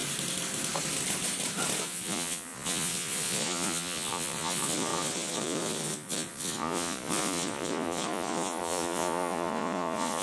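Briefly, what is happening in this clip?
Excavator-mounted vibratory pile hammer and the excavator's engine running while driving sheet piles: a loud, steady mechanical din with a low hum and scattered clanks.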